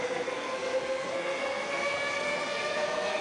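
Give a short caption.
MTR SP1900 electric multiple unit pulling out of the station, its traction motors whining and slowly rising in pitch as it gathers speed over the steady running noise of the carriages on the rails.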